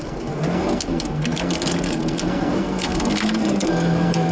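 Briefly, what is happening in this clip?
Opel Ascona B rally car's four-cylinder engine, heard from inside the cabin, driven hard on a gravel stage: revving up through the gears and dropping back again and again. Several spells of gravel and stones crackling against the underbody.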